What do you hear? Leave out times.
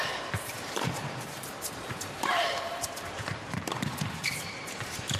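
Tennis serve and rally: a ball struck back and forth with rackets.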